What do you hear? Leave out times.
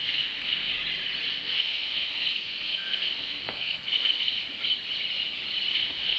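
A large flock of parakeets chattering continuously, many high-pitched calls merging into one unbroken wall of sound.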